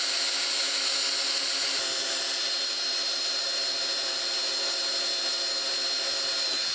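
Cordless drill running steadily with a small 3/32-inch twist bit, drilling through the planer's cast-iron way; a steady motor whine. It stops abruptly near the end, with a brief drop in pitch, as the bit snaps on breaking through.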